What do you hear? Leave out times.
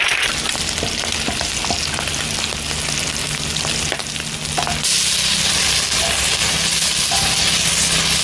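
Bacon, black pudding, eggs and mushrooms sizzling and frying on a hot steel griddle over a campfire.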